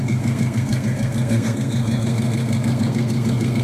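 A vehicle engine idling steadily at a constant low pitch, with a fast even pulse.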